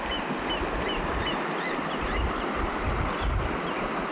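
Steady rush of a small creek's flowing water, with a small bird chirping repeatedly, two or three short high chirps a second, and a few quick falling chirps about a second in.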